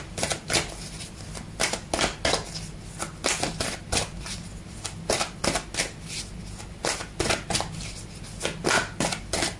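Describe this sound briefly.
A tarot card deck being shuffled by hand: a long run of soft, irregular clicks and flicks of the cards, a few louder than the rest.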